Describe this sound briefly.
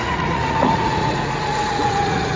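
Scotty electric downrigger motor whining as it winches the weight up. The pitch climbs, holds steady.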